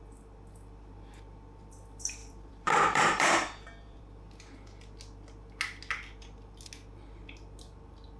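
An egg tapped three times in quick succession against the rim of a stainless-steel bowl to crack it, each tap sharp and ringing slightly. About three seconds later come two much softer clicks.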